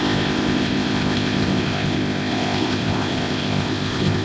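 Single-cylinder four-stroke motorcycle engines, a Suzuki GS 150 and two 70cc Unique bikes, running hard under load as they pull against each other on a rope. The engine drone holds at a steady pitch.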